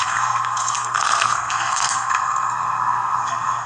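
Slime mixed with play-doh and shaving cream being stretched and pressed, making a faint crackling and squishing, with a few sharper clicks about one and two seconds in.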